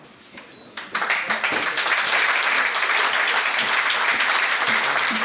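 Audience applauding. The clapping starts about a second in after a brief lull and holds steady.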